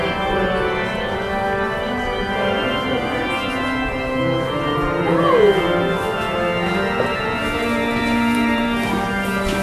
Camogli, Genua, Italien - Orgelspiel und ein Kommen und Gehen
Die Messe beginnt, das Leben auf dem Kirchplatz nimmt seinen Lauf. Am Kircheneingang herrscht ein Kommen und Gehen. Die unvermeindliche Vespa bildet den Schluss der himmlischen Klänge.
San Rocco Genoa, Italy